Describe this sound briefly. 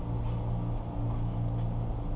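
Steady low mechanical hum with several fixed tones, unchanging throughout, with a couple of faint clicks.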